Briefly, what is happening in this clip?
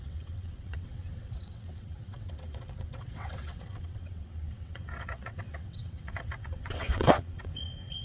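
Birds chirping and calling in short repeated phrases over a steady high insect trill, with a low steady rumble underneath.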